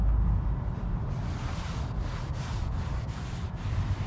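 Rag wiped back and forth over a metal drill press table: soft swishing strokes, about three a second, starting about a second in.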